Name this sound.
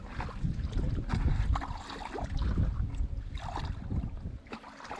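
wading footsteps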